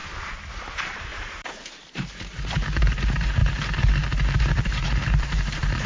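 Skate skis scraping and gliding over slushy snow, with the clicks of pole plants. From about one and a half seconds in, a heavy low rumble, like wind buffeting the microphone, sits under the ski noise.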